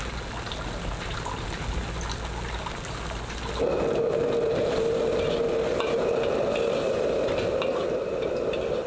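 Chicken and onions bubbling and sizzling in sauce in a wok over a gas flame. About three and a half seconds in, the sound steps up to a louder, steady hiss with scattered light clicks.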